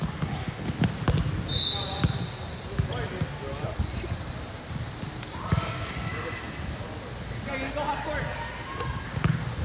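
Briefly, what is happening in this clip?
Basketball game in a large gym: a ball bouncing on the hardwood court at irregular intervals, with indistinct shouts from players and onlookers and a few short high squeaks.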